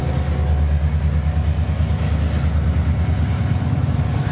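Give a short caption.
Diesel push-pull passenger train pulling out past the platform: double-deck coaches rolling by over a steady low engine drone.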